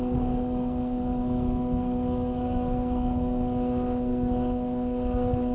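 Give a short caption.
FPV drone in flight, heard through its onboard camera: a steady hum that holds one pitch, over rough, low wind buffeting on the microphone.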